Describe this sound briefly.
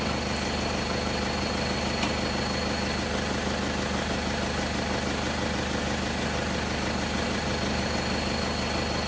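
Vehicle engine idling steadily, an even low hum with a faint high steady tone over it.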